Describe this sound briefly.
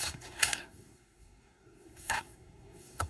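Lego bricks being handled and snapped together: irregular sharp plastic clicks with a few short rattles of pieces.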